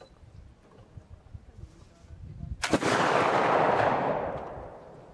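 A single shot from a black powder muzzleloading rifle about two and a half seconds in, with a long, loud report that rolls on and fades over about two seconds.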